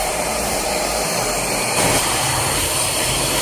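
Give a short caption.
Deerma DX118C vacuum cleaner, used as a handheld, running steadily as its narrow nozzle sucks dust and grit out of a window track.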